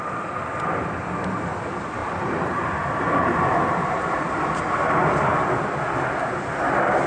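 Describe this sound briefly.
Boeing 737-8 MAX's CFM LEAP-1B turbofans climbing out after takeoff overhead: a steady, loud jet roar that swells and fades a little.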